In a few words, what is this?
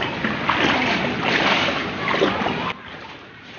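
water sloshing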